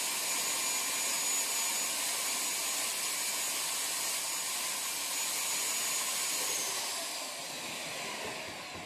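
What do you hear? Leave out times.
Electric paddle mixer running at full speed with its paddle spinning in a bucket of water to rinse it: a loud, steady motor noise with a high whine.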